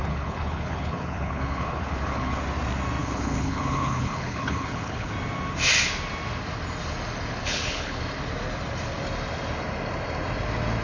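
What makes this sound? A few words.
fire engine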